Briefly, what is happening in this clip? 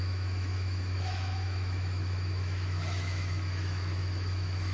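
A steady low machine hum with a thin high whine above it, broken now and then by faint clicks and light knocks as the power feed unit is fitted onto the milling machine's Z-axis shaft.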